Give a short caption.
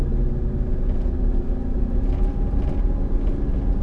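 Dodge Ram Power Wagon's Hemi V8 running at a slowly varying low speed, with tyres rumbling on a gravel road, heard from inside the cab. Scattered clicks and rattles come through now and then.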